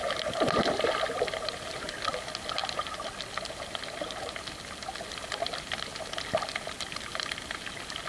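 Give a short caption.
Muffled underwater ambience heard through a camera's waterproof housing: a faint steady wash with scattered sharp clicks, and three stronger swooshes of moving water spread through.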